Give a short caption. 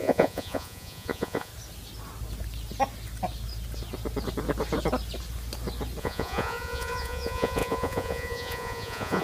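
Kosovo tricolour (Tringjyrshe) chickens.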